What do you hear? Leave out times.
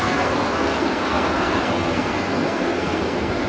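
Diesel-hauled freight train passing.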